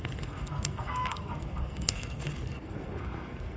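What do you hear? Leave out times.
Chickens clucking.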